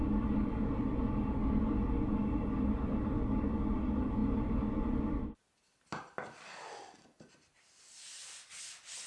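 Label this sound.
shop vacuum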